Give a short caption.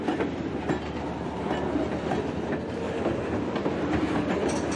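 A train horn sounding long held blasts.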